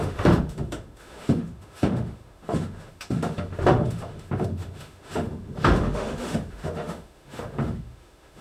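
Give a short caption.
Shower wall panel knocking and thumping irregularly as it is pushed and rocks on the shower base.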